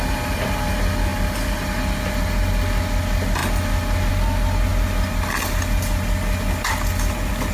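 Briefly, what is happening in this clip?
Large truck's diesel engine idling, a steady low rumble.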